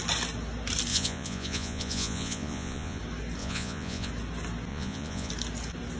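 Soft crackling and light taps of a microwave popcorn bag being pressed and handled as a rope of taffy is rolled and cut on it, a few sharper clicks about half a second in, over a steady low hum.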